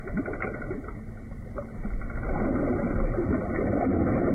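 Muffled splashing of river water as a hooked white sturgeon thrashes and leaps at the surface, louder from about two seconds in.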